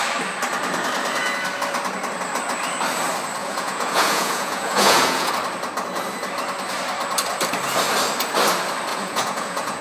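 Machinery of a robotic car-body welding cell with a C-frame spot-welding and piercing unit: steady mechanical noise, with a few short, louder bursts of hiss about four and five seconds in and again near the end.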